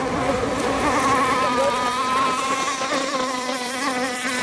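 Radio-controlled model speedboat's engine buzzing at high speed, a steady high whine whose pitch wavers slightly as the boat runs across the water.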